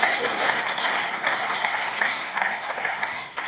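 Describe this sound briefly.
A small gathering of people applauding.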